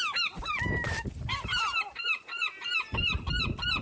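Herring gulls calling: a few loud, arched yelping calls, then a rapid run of short calls at about five a second from about one and a half seconds in.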